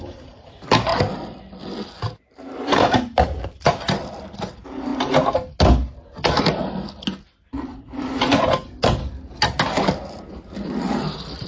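Fingerboard tricks on a Tech Deck display set: small wheels rolling over the ramps and rails, broken by a dozen or so sharp clacks as the board pops and lands.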